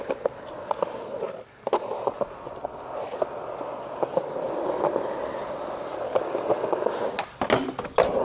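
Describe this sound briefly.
Skateboard wheels rolling on smooth concrete, broken by sharp clacks of the board striking the ground.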